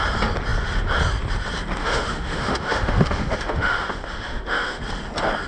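Mountain bike descending a dry, dusty dirt trail: the knobby tyres hiss and crunch over the loose dirt, wind rumbles on the action camera's microphone, and a few short clatters come from the bike over bumps.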